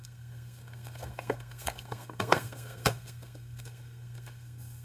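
Cardboard model box being handled and turned over on a table: a quick run of light taps and knocks, the loudest about two and a half and three seconds in, over a steady low hum.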